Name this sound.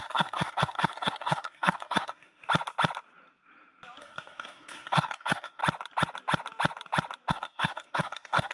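airsoft gun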